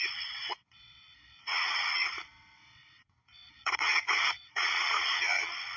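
Military UHF aircraft radio traffic received over a scanner: a pilot's transmission cuts off about a second in. It is followed by bursts of radio static as the channel opens and drops, one just under a second long, then a choppy run of hiss near the end, with faint steady tones in the quiet gaps.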